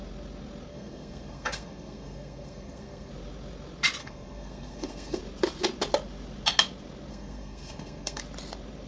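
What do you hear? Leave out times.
Scattered sharp clicks and taps of kitchen utensils, a metal spoon scraping and knocking in a plastic food-chopper bowl.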